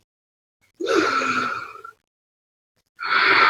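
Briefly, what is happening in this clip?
A woman breathing slowly and audibly while resting after a yoga flow.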